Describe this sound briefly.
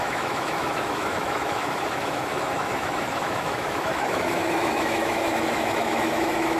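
Truck-mounted crane's engine running steadily, growing gradually louder.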